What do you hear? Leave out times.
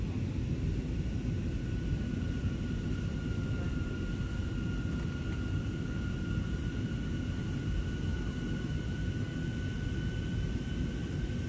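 Steady cabin noise inside an Airbus A320-family jet airliner climbing after takeoff: a deep rumble of engines and airflow, with a thin engine whine above it that slowly rises in pitch.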